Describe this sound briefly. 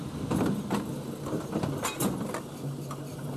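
Sheffield 510, a double-deck electric tramcar, running along its track with a steady rumble.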